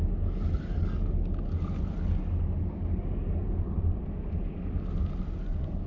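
Wind rumbling on the microphone over open water, steady throughout, with a soft hiss that swells twice.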